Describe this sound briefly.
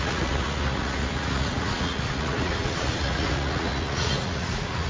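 Freight cars rolling past: steel wheels running on the rails with a steady rumble and some wheel squeal.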